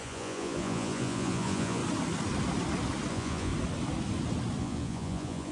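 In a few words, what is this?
ocean waves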